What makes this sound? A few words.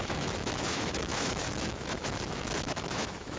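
engine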